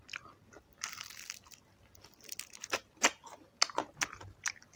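Crispy deep-fried chicken feet being bitten and chewed close to the microphone: irregular crisp crackles and clicks, with a short rustling crunch about half a second in.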